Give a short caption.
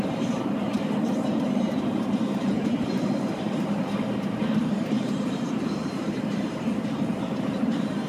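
Steady low rumble of road and tyre noise heard from inside a car cruising at highway speed.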